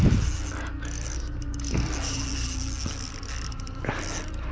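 Spinning reel cranked against a hooked fish: a steady mechanical whirr from the reel with a few short knocks.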